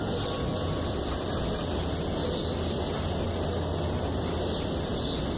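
Steady outdoor background noise with a few faint, short bird chirps scattered through it.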